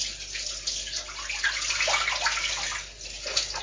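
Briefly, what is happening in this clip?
Water splashing into a kitchen sink as cut potato sticks soaked in cold water are drained and rinsed in a glass bowl.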